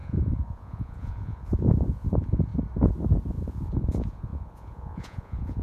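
Wind buffeting the microphone outdoors: an uneven low rumble with irregular thumps, strongest around the middle.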